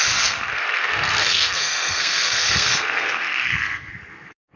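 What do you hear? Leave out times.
Homemade grinder (a small 12-volt DC motor spinning a sandpaper-wrapped RC tyre) grinding a steel utility-knife blade: a loud, steady, harsh hiss.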